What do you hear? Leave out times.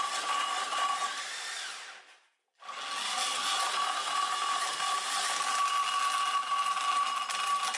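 Cordless drill whining steadily as it spins an old engine over through a socket on the crankshaft, standing in for a starter motor.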